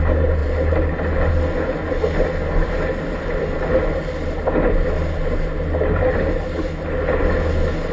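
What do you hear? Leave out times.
Inflatable motorboat running across choppy water: a steady low engine and wind rumble, with the hull slapping the waves a few times.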